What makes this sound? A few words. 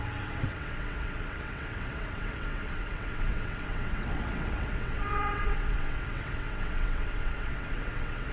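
room noise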